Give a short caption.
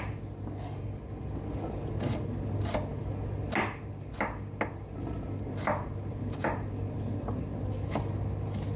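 Chef's knife chopping onion on a plastic cutting board: about a dozen sharp, irregularly spaced knocks of the blade against the board.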